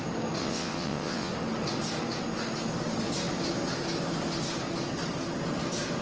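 Plastic bag making machine running, a steady mechanical hum with a short hiss repeating about every two-thirds of a second as it cycles.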